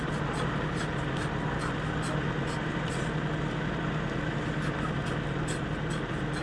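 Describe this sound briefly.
Steady low hum of an idling diesel truck engine.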